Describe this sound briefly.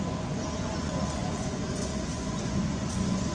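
Steady low rumble of distant road traffic under a continuous outdoor hiss, with a faint steady tone running through it.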